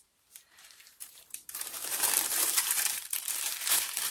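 Crinkly packaging being handled: a few faint rustles and clicks, then from about a second and a half in a steady crinkling as the wrapping is worked in the hands.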